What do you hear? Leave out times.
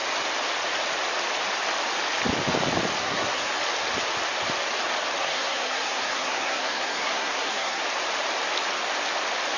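A broad, shallow river running over a stony riffle, giving a steady rush of water.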